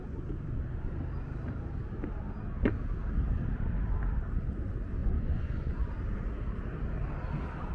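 Outdoor city ambience: a steady low rumble, with one sharp click about two and a half seconds in.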